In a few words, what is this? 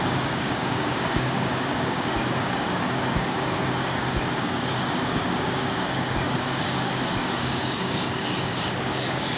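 medical laser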